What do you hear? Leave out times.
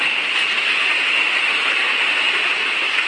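Freight cars of a Ferromex train rolling past close by: a steady rush of steel wheels on rail.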